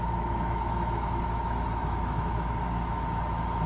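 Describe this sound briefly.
Samart Kaset Yont 'Giant' sugarcane harvester running steadily as it moves across the field. A constant high whine sits over a low engine hum.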